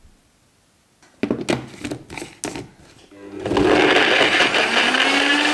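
NutriBullet blender running for about three seconds while blending a berry protein shake, its pitch rising a little, then stopping suddenly. A few knocks and rattles come before it starts.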